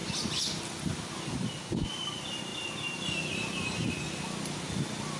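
Outdoor ambience: a steady background hiss with a few soft low thumps, the loudest nearly two seconds in, and a faint, thin, high wavering call from about one and a half to three and a half seconds in.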